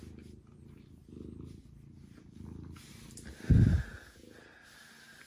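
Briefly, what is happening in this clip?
Domestic tabby cat purring while being stroked, in stretches with short breaks between breaths.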